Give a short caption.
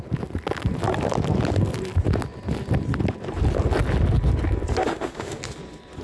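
Close rustling and crinkling handling noise with scattered sharp clicks and knocks, over a faint steady tone.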